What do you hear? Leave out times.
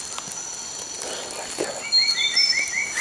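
Jungle ambience.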